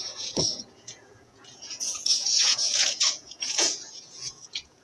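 A freeze pop being eaten close to the microphone: a short hiss, a single click, then a busy cluster of hissing and sharp clicks about two to four seconds in.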